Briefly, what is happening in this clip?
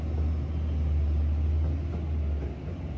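A Sydney Trains double-deck electric passenger train pulling away from the station.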